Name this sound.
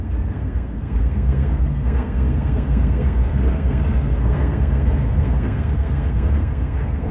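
tram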